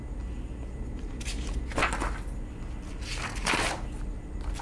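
Paper rustling as a printed sheet is shifted on a desk: two brief swishes, about two seconds in and again nearer four seconds.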